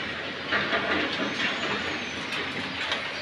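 Road traffic noise from the buses and trucks on the highway below: a steady haze of engines and tyres with a few short louder rushes.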